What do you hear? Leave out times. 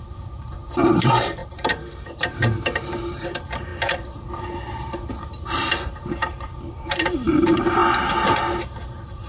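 Scattered light clicks, small knocks and rubbing as hands work the plastic plug wires and the timing light's inductive clamp, clipping it onto the cylinder-one spark plug wire with the engine off.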